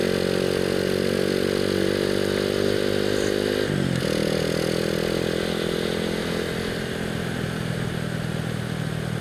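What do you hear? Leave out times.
Honda Astrea Grand's single-cylinder four-stroke engine running through a bored-out Honda Supra FI muffler while riding. Engine pitch climbs.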